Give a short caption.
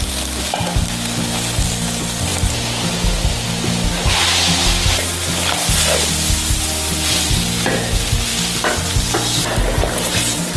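A spatula scrapes and stirs chillies, garlic and green peppers sizzling in a wok.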